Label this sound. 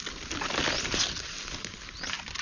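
leaf rustling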